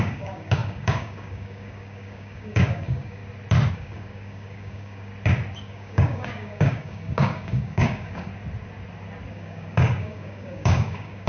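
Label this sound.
ball bounce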